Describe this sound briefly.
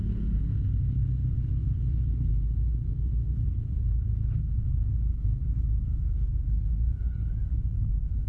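Wind buffeting the microphone, a loud low rumble.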